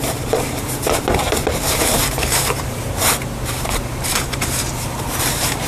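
Insulating sleeve being worked down over a car battery's plastic case by hand: a few sharp clicks and knocks in the first two seconds, then the sleeve scraping and rustling against the case.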